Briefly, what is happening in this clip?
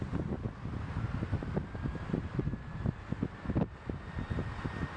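A moving car's road and wind noise.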